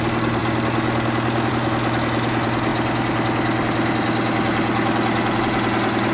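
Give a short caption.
The 8V92T Detroit Diesel two-stroke V8 of a 1995 E-One Titan 4x4 crash truck idling steadily, slowly growing a little louder.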